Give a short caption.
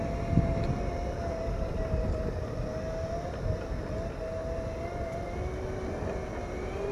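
Segway's electric drive motors whining steadily over ground rumble as it is ridden.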